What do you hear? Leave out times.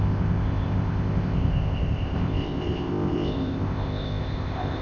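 Steady traffic noise from a busy city boulevard: a continuous low rumble of passing vehicles, with faint scattered high tones over it.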